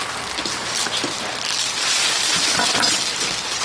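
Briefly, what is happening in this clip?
Kitchen clatter: dishes, containers and utensils clinking and knocking now and then over a steady background hiss.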